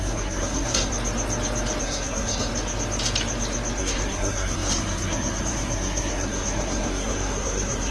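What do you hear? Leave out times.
A cricket chirping in a steady, rapid, even high-pitched pulse over a low steady hum, with a few faint clicks.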